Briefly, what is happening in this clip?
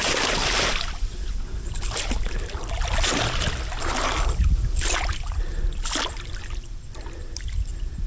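Water splashing in several irregular surges as a hooked longnose gar thrashes at the surface beside a kayak.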